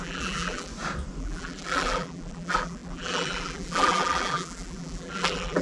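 A person's quiet, short breaths and sniffs, roughly one a second.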